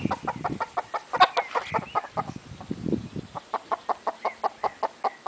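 A chicken clucking in a steady run of short calls, about four a second, as it settles in to roost in a conifer. Low rustling under the first half.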